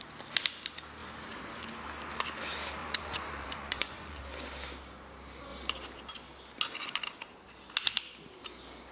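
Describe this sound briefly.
Scattered sharp metallic clicks and clinks of a piston ring compressor and hand tools being handled and adjusted while pistons are fitted, some in quick little clusters, over a low steady hum.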